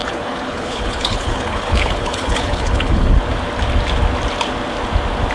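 Sea waves washing over concrete steps: a steady rush of water with scattered splashes, swelling about two and a half seconds in, over a low wind rumble on the microphone.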